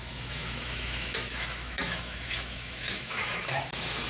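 Food sizzling on a hot pan as it is stirred, with about five sharp clacks of a utensil against the pan.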